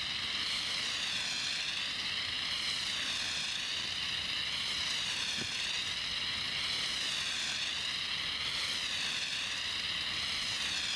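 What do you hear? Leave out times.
Foam blasting from the half-inch nozzle of an IntelaGard Merlin 14-gallon portable foam system on a 3/4-inch hose line.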